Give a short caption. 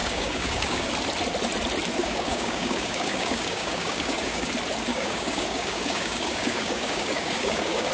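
Mountain stream running steadily over rocks, swollen after days of winter rain.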